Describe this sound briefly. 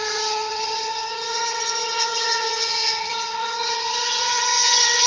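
DJI Phantom quadcopter's motors and propellers whining steadily in flight.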